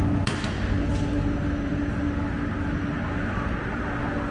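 A sharp click about half a second in, as the delivery flap of a retro vending machine swings shut once the foil-wrapped toast is pulled out, over a steady machine hum.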